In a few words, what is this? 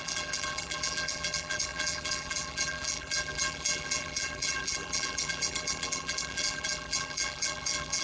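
crossing bell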